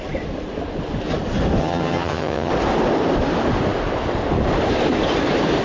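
Ocean waves surging and washing over jetty rocks, a steady rush of water that swells louder about one and a half seconds in, with wind on the microphone.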